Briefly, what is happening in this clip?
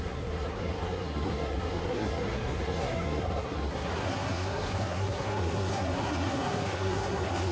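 JR E231 series 500 commuter train on the Chūō-Sōbu local line passing close alongside a station platform.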